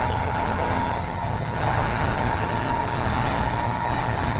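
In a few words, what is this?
truck engine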